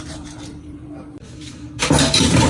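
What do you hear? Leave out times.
Kitchen knife cutting through a mackerel on a plastic cutting board with faint scraping strokes.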